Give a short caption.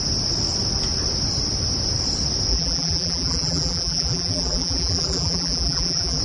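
Crickets trilling in a continuous, unbroken high-pitched chorus, with a steady low rumble beneath.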